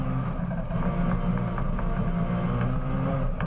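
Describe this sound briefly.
Supercharged rotary engine of an Austin-Healey Sprite race car, heard from the cockpit under hard driving.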